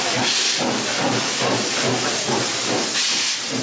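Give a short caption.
Two steam locomotives, NSW C36-class 3642 and C30-class 3016, starting away side by side. Steam hisses constantly under a run of exhaust chuffs that come quicker as they gather speed.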